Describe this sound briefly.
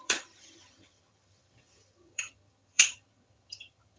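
Metal spoon scraping and pressing grated turnip pulp in a plastic tea strainer over a glass, squeezing out the turnip-honey syrup, with irregular clicks and knocks of spoon, strainer and glass.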